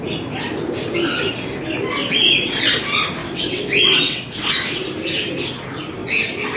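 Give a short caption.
Aviary of cockatiels and lovebirds calling: many short, sharp chirps and squawks over a low, wavering coo, with wings fluttering now and then.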